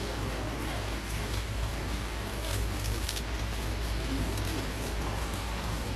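A thin stream of hot thermal spring water pouring from a spout into a stone basin: a steady splashing hiss, with a few sharper splashes around the middle as a hand is put under the stream.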